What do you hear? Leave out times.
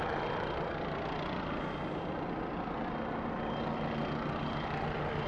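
Helicopter engine and rotor noise running steadily with a fast chopping beat.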